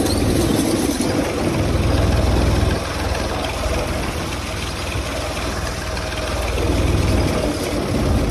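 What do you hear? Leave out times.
UTB 445 tractor's diesel engine running steadily under working load while pulling a seed drill.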